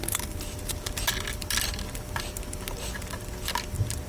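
Thin aluminium plates and paper being handled on a bench while plastic spring clamps are put on them: a few faint, irregular clicks and rustles.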